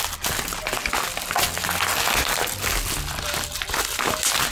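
White mailer envelope crinkling and rustling as hands pull it open and work a small box out, in quick irregular crackles with a louder rustle near the end.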